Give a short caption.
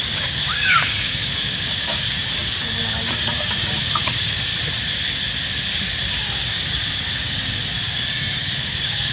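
Steady insect chorus, a continuous high-pitched drone.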